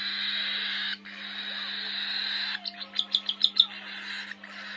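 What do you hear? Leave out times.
A baby parrot begging to be fed.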